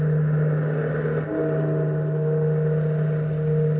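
A large bell tolling slowly in an old radio-drama opening, a fresh stroke about one and a half seconds in, its tones ringing on over a steady low hum and a rushing noise.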